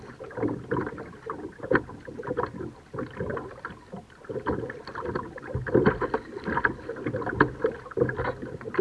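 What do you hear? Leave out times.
Kayak on the water: paddle splashing and water lapping against the hull, in an uneven run of small splashes and drips.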